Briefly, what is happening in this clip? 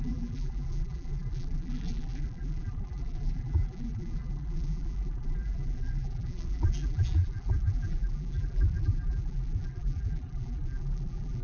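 Low rumbling handling noise from a handheld camera on a gimbal grip as it is carried around a room, with a few dull thumps and a faint steady high tone.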